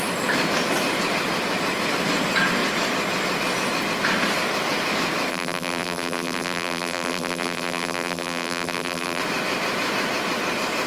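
Wagons of a slow engineers train rolling on the rails: a steady rumble and rattle with a few faint clicks.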